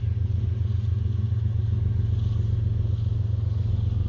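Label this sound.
diesel locomotive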